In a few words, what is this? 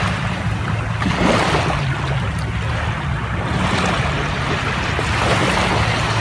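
ocean waves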